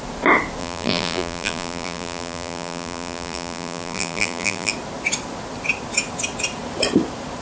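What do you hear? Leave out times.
Handling sounds of a pudding cup and a ceramic plate.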